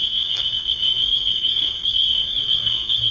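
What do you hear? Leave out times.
A dense chorus of frogs calling continuously at one high pitch, the calls blending into a steady shimmering trill.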